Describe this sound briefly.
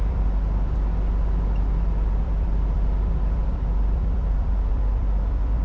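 MAN TGX semi truck's diesel engine and tyre/road noise while driving, a steady low drone.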